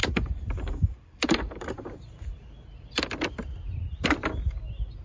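Rocks tossed into a plastic bucket around the base of a frost-free hydrant, landing on the stones already there as sharp clacks, about ten of them in quick clusters of two or three.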